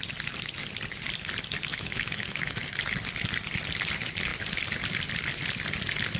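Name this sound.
applause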